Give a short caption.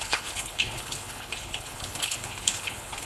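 Meatballs frying in hot oil in a non-stick pan, with a steady sizzle and many small crackles, plus a few sharp clicks of a utensil against the pan as the meatballs are lifted out.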